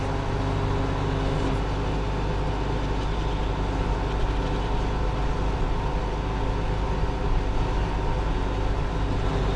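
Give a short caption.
Case IH Axial-Flow 7088 combine harvester's diesel engine running steadily.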